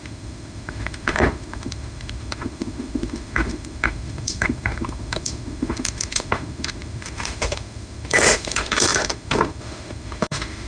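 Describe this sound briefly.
Sporadic clicks, taps and scrapes of a utility knife cutting a notch into a plastic soldering-iron housing while it is handled, with a few sharper knocks.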